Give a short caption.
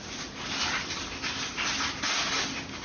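A plastic squeeze bottle of sweet chili sauce being squeezed over chicken wings: faint squishing.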